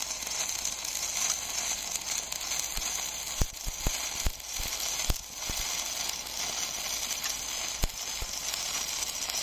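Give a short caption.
Stick (MMA) welding arc from a thin 1 mm E6313 electrode on 1 mm sheet steel: a steady crackling sizzle with a few brief breaks.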